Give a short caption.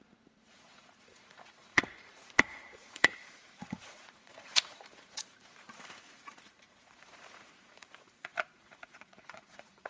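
Small hatchet chopping and splitting sticks on a wooden block.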